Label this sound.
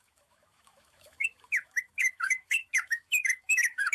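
bulbul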